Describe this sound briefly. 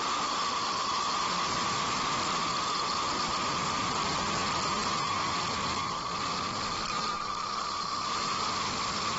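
A man's voice imitating a nuclear explosion into the microphone.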